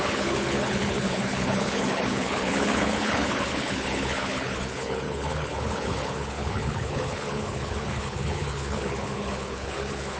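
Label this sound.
drone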